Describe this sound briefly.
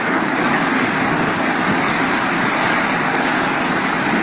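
Steady noise of a tracked mobile rock crusher and two Cat hydraulic excavators working shot rock.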